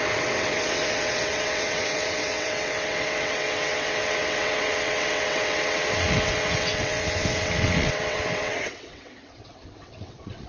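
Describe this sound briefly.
Mini pressure washer (car-wash machine) motor and pump running steadily under load, with the hiss of its water spray, on a test run after the motor was rewound.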